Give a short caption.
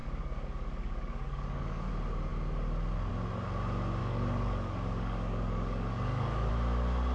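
Airboat engine and propeller running under way. The engine note climbs and holds high.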